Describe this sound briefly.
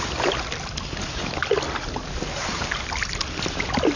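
Kayak paddle strokes in calm canal water: the blades dip and splash.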